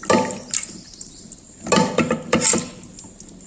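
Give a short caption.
A wooden masher mashing cooked brinjal in gravy inside a metal pressure cooker pan, making wet squelches and knocks against the pot.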